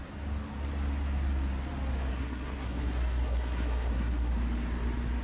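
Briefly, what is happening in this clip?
Street traffic.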